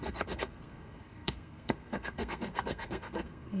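A metal coin scratching the coating off a paper scratch-off lottery ticket in rapid back-and-forth strokes. The strokes break off briefly about a second in, where two sharp clicks sound, then resume.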